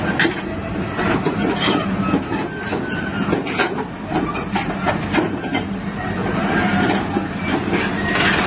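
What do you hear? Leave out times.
Komatsu PC200 crawler excavator travelling, its steel crawler tracks clanking and knocking irregularly over a steady diesel engine drone.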